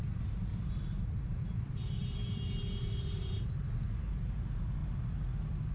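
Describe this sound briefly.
Steady low rumble of wind and engine noise picked up by a motorbike-mounted action camera riding in dense scooter traffic.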